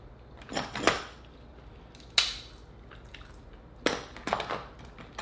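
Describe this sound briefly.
Cooked Dungeness crab shell and legs being cracked and snapped apart by hand: a string of sharp, irregular cracks and crunches close to the microphone.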